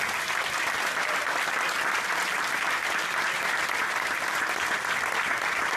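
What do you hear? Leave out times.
Concert audience applauding: many hands clapping in a dense, steady patter.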